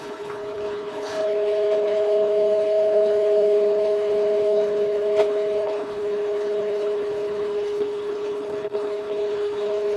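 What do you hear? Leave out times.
Sustained drone of two steady pure tones, one low and one a little higher, held together and slowly swelling and fading: the accompanying soundscape of a dance performance.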